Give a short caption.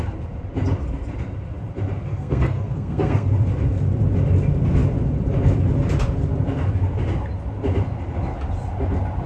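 Sunrise Express 285-series sleeper train running, heard from inside the car.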